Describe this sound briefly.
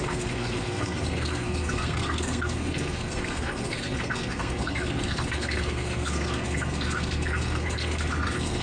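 Water dripping and trickling steadily in a turtle tank: a quiet patter of small drops over a faint steady hum.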